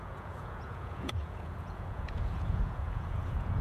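A golf iron striking a ball off the turf on a short pitch shot: one sharp, crisp click about a second in. Under it, a low steady rumble that builds toward the end.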